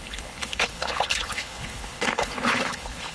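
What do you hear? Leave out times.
Hands splashing and rummaging in shallow muddy water as snails are picked up, with scattered sharp clicks of snail shells knocking together.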